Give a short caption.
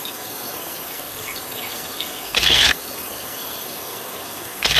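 Outdoor ambience with small birds chirping.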